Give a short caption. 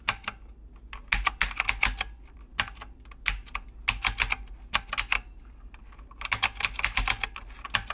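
Typing on a computer keyboard.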